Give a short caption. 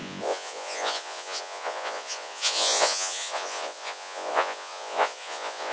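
Scrap and rubbish being gathered up: irregular clatter, knocks and rustling throughout, thin and with no low end.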